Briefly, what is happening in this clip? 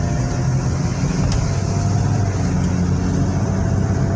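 Inside a moving car's cabin: steady engine hum and tyre noise on a wet road.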